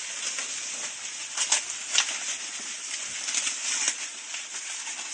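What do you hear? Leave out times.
Pigs feeding on green corn plants.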